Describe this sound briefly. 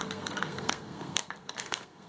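Clear plastic bag packaging crinkling and crackling irregularly as hands grip and pull it open.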